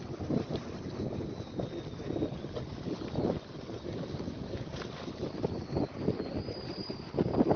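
Gusty wind noise on the microphone over the wash of sea water, an uneven rumble with no distinct events.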